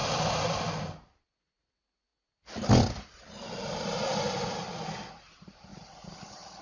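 Crocodile calling: a harsh call that breaks off about a second in, then, after a short gap, a sudden loud blast, a longer call, and a quieter call that fades away near the end.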